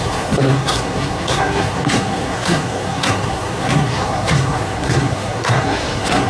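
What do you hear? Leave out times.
Hand kneading soft dough in a large glass bowl.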